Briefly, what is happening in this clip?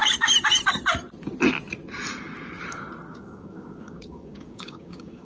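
Aerosol can of whipped cream spraying onto a mug of hot chocolate.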